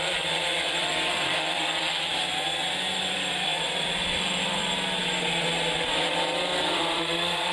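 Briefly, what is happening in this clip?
Four 1000kv brushless motors spinning 14-inch carbon-fibre propellers on a large heavy-lift quadcopter.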